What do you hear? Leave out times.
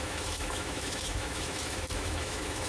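Wooden spatula working bean thread noodles down into a wok of simmering soup: scattered soft, irregular clicks and taps against the pan over a low steady hum.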